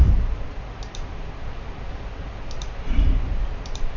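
Computer mouse button clicking: three quick pairs of clicks, the first about a second in and the last near the end, over faint room tone.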